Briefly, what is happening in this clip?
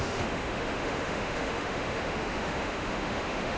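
Water rushing out below Maneri Dam at high force: a steady rushing noise, with wind on the microphone.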